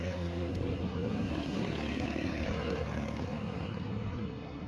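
Electric seat motor of a 2019 Honda Civic's power driver's seat running with a steady low hum as the seat slides forward and back.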